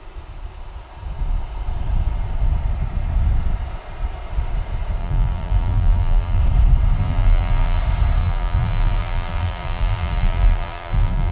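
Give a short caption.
Boeing 747 jet engines running as the airliner turns onto the runway.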